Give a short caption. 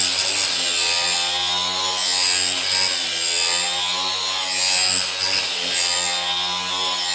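A few clicks and knocks as a steel lawn mower blade is handled.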